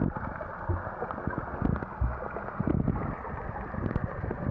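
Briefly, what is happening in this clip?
Muffled underwater water noise: gurgling and bubbling, with many irregular knocks.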